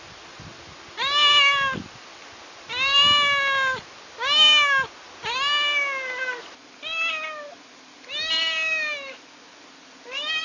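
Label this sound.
kitten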